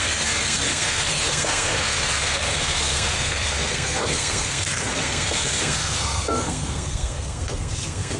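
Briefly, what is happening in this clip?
Poori dough deep-frying in hot oil.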